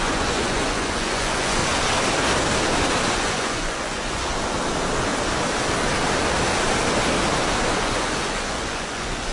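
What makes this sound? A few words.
floodwater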